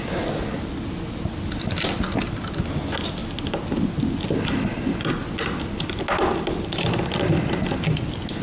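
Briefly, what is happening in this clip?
Light, irregular clicks and taps of a precision screwdriver turning tiny screws into the metal ribbon-connector cover inside an iPhone 6.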